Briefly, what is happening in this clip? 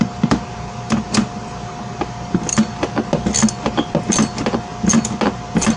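Metal wrench clicking and clinking against a bolt in quick, irregular runs as a bolt is tightened into a plastic wagon tub, with one louder knock late on, over a faint steady hum.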